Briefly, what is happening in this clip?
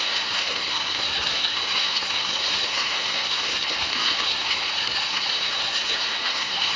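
Steady, even outdoor ambient hiss, strongest in the high range, with faint steady high tones running through it.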